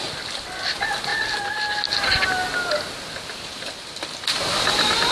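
A rooster crowing once, faint: one long call of about two seconds that drops a little in pitch at its end. A sharp click comes near the end.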